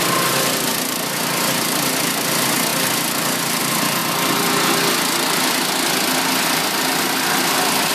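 KingStar single-cylinder petrol engine running flat out, driving a multi-purpose shredder as plant material is fed through it. A loud, steady machine noise that holds level the whole time.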